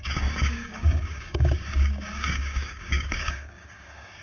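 Wind buffeting the microphone of a handlebar-mounted action camera, a low rumble with a hissing gust that eases off near the end, and a few light knocks and rattles from the bike and its mount.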